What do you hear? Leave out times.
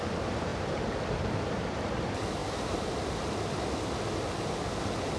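Steady rush of river water pouring over a rocky ledge in a small rapid, a continuous even noise with no let-up.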